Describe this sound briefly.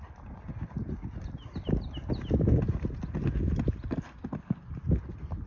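Horse cantering on a sand arena surface.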